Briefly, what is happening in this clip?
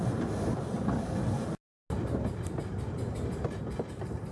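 A 12¼-inch gauge miniature steam train running, heard from a passenger coach.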